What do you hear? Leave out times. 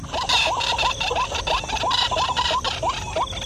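White-breasted waterhen calls.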